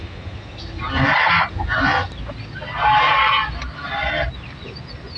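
Chickens giving about four short, hoarse clucking calls, spread a second or so apart.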